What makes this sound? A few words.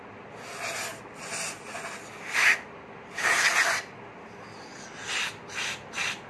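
spray can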